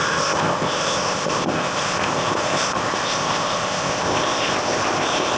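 Rigid inflatable boat under way at speed: the outboard motor running at a steady pitch, with wind on the microphone, rushing spray and a few sharp knocks from the hull hitting the water.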